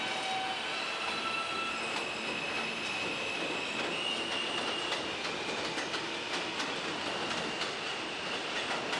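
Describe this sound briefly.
R160A subway train with Alstom ONIX propulsion pulling out along an elevated steel structure.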